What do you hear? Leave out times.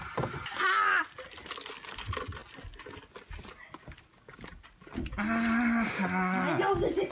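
Indistinct voices.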